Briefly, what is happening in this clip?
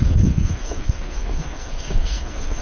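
Insects chirping in the dune vegetation: a steady, high-pitched trill that pulses in rapid, even beats.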